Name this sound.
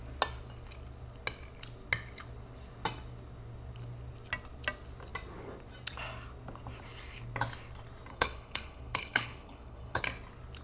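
cutlery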